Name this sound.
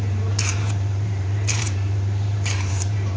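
facial machine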